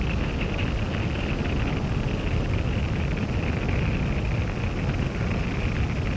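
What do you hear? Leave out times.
Wind buffeting the microphone of a camera mounted on a hang glider's wing in flight: a steady low rumble with a faint hiss above it.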